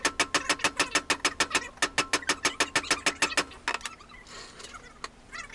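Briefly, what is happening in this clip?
Rapid light hammer taps on a socket, pressing a one-way bearing into the metal clutch bell of a Derbi flat-reed moped.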